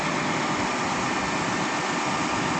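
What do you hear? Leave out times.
Truck-mounted concrete boom pump's engine running steadily at constant speed while the boom is worked, with a few faint clicks.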